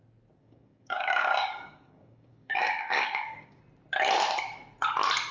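Four loud burp-like gurgles, each under a second, as slime is squeezed out through the neck of a rubber balloon.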